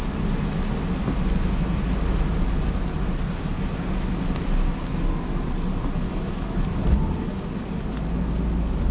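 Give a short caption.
Steady low rumble of a car driving, engine and tyre noise on a wet road heard from inside the cabin through a windshield-mounted dash camera's microphone.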